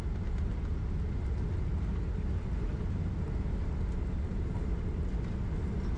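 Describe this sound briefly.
Steady low rumble of cabin noise inside a Boeing 787-9 Dreamliner, heard from a window seat.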